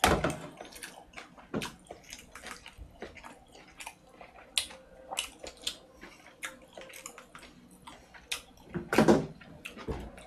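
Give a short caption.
Close-miked eating sounds: wet chewing smacks and clicks of a man eating spicy instant noodles with seaweed.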